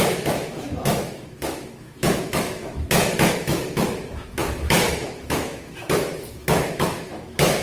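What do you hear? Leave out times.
A boxer's footwork thudding and scuffing on a boxing ring's canvas floor while shadowboxing, in quick irregular clusters of short sharp hits.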